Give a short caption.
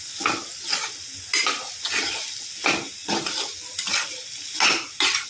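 Steel spatula scraping and knocking against a kadhai as chopped spiny gourd (kantola) is stirred with spices and peanut powder, over a steady sizzle of frying in oil.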